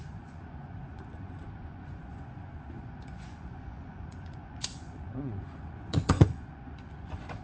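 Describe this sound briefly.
Hand tools and sockets being handled.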